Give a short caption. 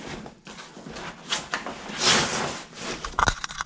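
Gear being handled and packed into a padded foil bag: irregular rustling, scraping and clicking.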